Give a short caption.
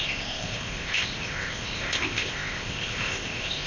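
Scissors snipping flower stems: about four short, sharp clicks.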